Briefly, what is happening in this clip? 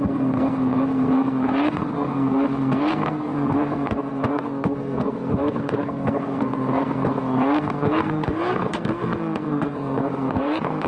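Nissan Skyline R33's straight-six engine held at high revs.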